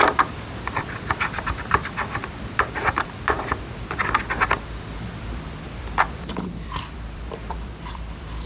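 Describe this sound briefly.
Plastic toy makeup cases being handled: sharp clicks and taps of the cases opening and closing, and short scrapes of a plastic spatula scooping eyeshadow out of the palette. The sounds come one at a time, with short quiet gaps between them.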